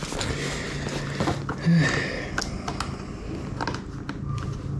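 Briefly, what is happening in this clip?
Quick small plastic clicks and clatter as plastic trim clips are prised out of the motorcycle's bodywork panels and tools are handled.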